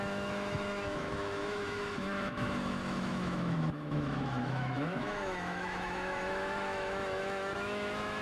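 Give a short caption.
Mini race car's engine heard from inside the cabin at racing speed, its pitch climbing steadily through each gear.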